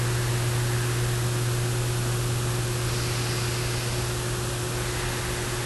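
Steady hiss with a constant low hum underneath and no distinct sounds: the background noise of the room and recording.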